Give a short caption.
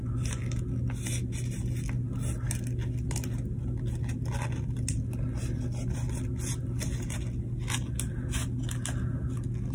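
Sheet of paper being handled and folded by hand: faint scattered crinkles, rustles and sharp little creasing clicks, over a steady low hum.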